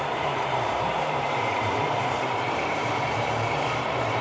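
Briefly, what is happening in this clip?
Radio-controlled scale model trucks driving on the layout: a steady mechanical whir with a wavering low rumble.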